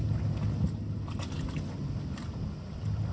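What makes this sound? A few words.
hum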